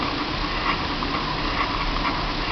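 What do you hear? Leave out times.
Bicycle rolling along pavement, picked up by a camera riding on the bike: a steady rolling noise with light, irregular ticking.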